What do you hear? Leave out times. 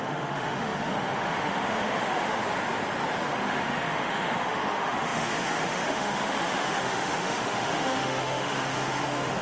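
Steady vehicle noise: a continuous rumble and hiss of traffic or a moving vehicle, with a low hum that comes and goes.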